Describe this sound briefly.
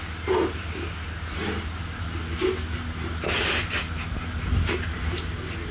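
Clear plastic tub knocking and scraping on a hard floor as a kitten, its head inside the tub, pushes it about: irregular hollow knocks and scuffs.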